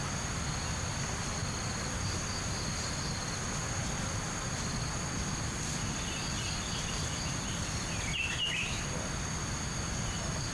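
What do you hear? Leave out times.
Insects trilling steadily in the forest: a continuous high buzz over a pulsing lower trill.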